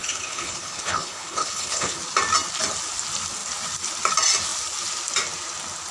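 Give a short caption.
Chopped onions and green chillies sizzling in hot oil in a frying pan while a metal spatula stirs them, scraping the pan in irregular strokes.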